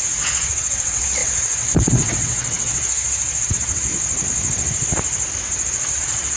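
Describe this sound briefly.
Insects chirring in a steady high-pitched drone.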